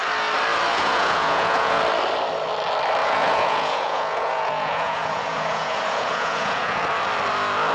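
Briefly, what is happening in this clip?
Supercharged V8 burnout car held at high revs, its engine note wavering up and down continuously as the rear tyres spin and smoke.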